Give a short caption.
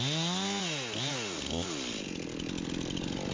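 Stihl two-stroke chainsaw at full throttle cutting into a large tree trunk to fell it. The engine pitch sags as the chain bites into the wood, and it drops off and comes back up several times as the throttle is let off and squeezed again.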